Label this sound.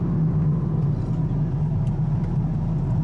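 airliner cabin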